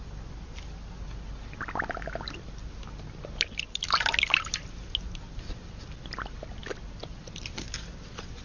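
A dog's muzzle dipping and splashing in a metal bowl of water: scattered small splashes and drips, with a louder spell of splashing about three and a half seconds in.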